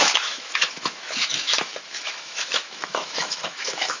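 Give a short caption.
Bubble wrap and plastic wrapping rustling and crackling as it is handled and pulled off a chair seat: a steady run of irregular crinkles.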